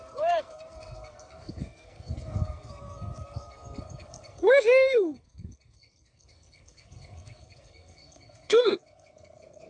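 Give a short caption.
Mica-film kite hummer (sendaren) on a big flying kite, buzzing in the wind.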